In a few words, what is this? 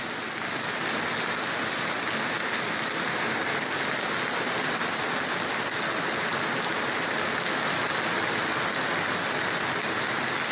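rain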